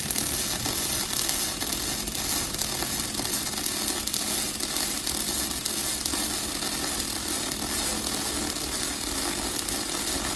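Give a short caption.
Robotic pulsed MIG (GMAW-P) welding arc.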